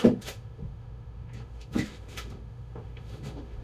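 A few short, soft knocks and rubbing sounds of objects being handled, the sharpest just after the start and about two seconds in.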